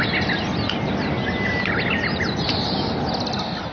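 Small birds chirping and calling, with one thin held whistle in the middle and a quick trill a little before the end, over a faint steady outdoor hiss.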